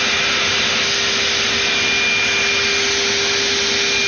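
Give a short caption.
Builders Automation CNC stair router's 7-horsepower spindle cutting into a pine stair stringer: a steady, loud high whine of the router bit in the wood over a constant rushing noise from the machine's dust extraction.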